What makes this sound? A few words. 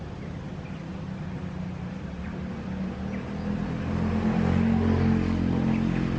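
engine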